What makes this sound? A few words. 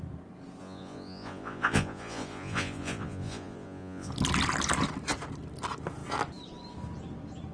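pouring liquid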